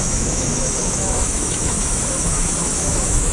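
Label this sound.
insects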